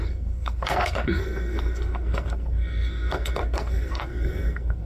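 Light clicks and taps of glass nail polish bottles being handled in their box, a few scattered clicks about a second in and again around three to four seconds in, over a faint low hum.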